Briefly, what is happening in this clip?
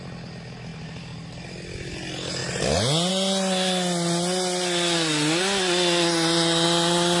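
Stihl two-stroke chainsaw idling.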